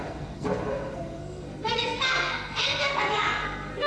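A child speaking lines from about halfway through, in a high voice.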